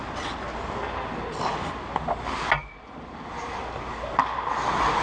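Ice hockey play: skate blades scraping the ice, with a handful of sharp clacks, the loudest about four seconds in. The scraping dips briefly about two and a half seconds in.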